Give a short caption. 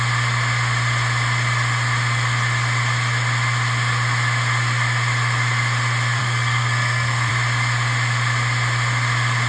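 Hitachi Deskstar T7K500 (HDT725025VLA380) 7,200 rpm hard drive spinning at full speed, a drive in perfect health, with a steady hum and hiss.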